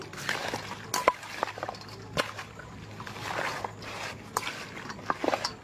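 Hands mixing whole raw frogs with lemongrass stalks and seasoning in a steel bowl: irregular wet squelches and rustles, with sharp clicks as the stalks and frogs knock against the bowl.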